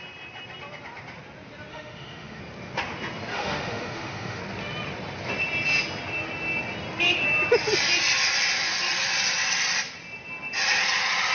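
Fire extinguisher discharging dry powder onto a burning scooter: a loud hiss that starts about two-thirds of the way in, breaks off briefly, then resumes. Before it, people's voices can be heard.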